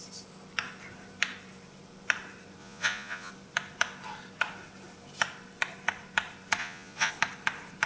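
Chalk writing on a blackboard: a string of sharp taps and short scratches, a few at first and then coming faster, several a second, in the second half.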